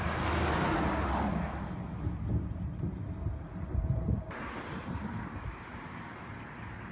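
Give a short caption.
Highway traffic passing close by.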